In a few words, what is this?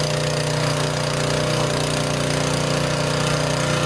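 dumper engine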